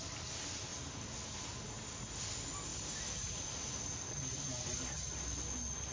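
Insects droning steadily in the trees, one high-pitched buzz that holds without a break, with a low rumble underneath.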